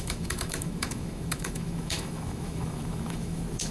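Typing on a computer keyboard: a quick run of key clicks in the first second, then scattered single keystrokes, as a short file name is typed. A low steady hum lies underneath.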